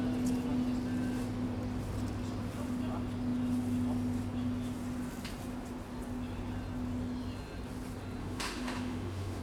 Boulevard Jules Guesde, Saint-Denis, France - Opp. Église Saint-Denis-de-lEstrée
This recording is one of a series of recording, mapping the changing soundscape around St Denis (Recorded with the on-board microphones of a Tascam DR-40).